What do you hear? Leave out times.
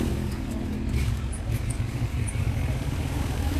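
A motor running with a steady low rumble.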